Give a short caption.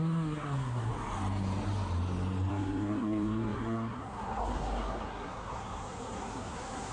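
City buses and road traffic at a bus stop: engines running, with vehicles passing and pulling away.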